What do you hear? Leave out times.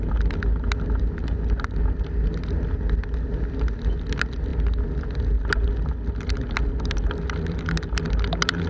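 Strong wind buffeting a bicycle-mounted camera's microphone as the bike rides along a wet path, a heavy low rumble with a steady hum under it. Scattered sharp ticks of rain striking the camera throughout.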